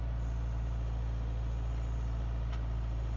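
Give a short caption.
Reform Mounty 70 mountain tractor's diesel engine running steadily while mowing with a front disc mower.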